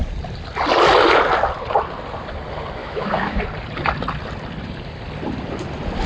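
Shallow sea water washing and lapping against shoreline rocks, with a louder wash about a second in, over a low rumble of wind on the microphone.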